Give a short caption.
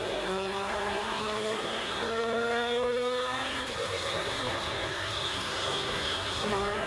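Lamborghini Murciélago R-SV GT1's 6.5-litre V12 race engine heard from inside the cockpit under hard acceleration, its pitch climbing and dropping back at each upshift.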